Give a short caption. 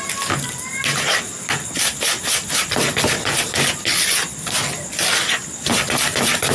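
Plastic spatula stirring and scraping a crumbly flour-based fish-bait mix in a plastic bowl.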